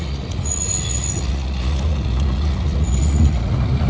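Mack MR garbage truck's engine running low and steady as the rear loader comes to a stop, with a few short high squeals.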